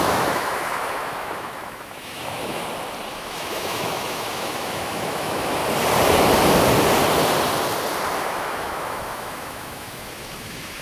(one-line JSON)
{"title": "Jimowzod, Koto island - Sound of the waves", "date": "2014-10-30 08:51:00", "description": "At the beach, Sound of the waves\nZoom H2n MS +XY", "latitude": "22.04", "longitude": "121.53", "altitude": "10", "timezone": "Asia/Taipei"}